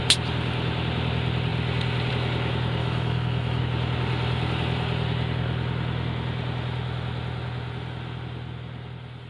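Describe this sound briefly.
Fishing boat's engine running steadily underway, with water rushing along the hull.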